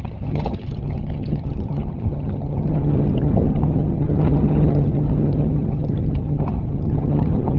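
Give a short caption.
Rough rumble and wind buffeting picked up by a camera mounted on a vehicle driving off-road over gravel, with scattered small knocks from stones.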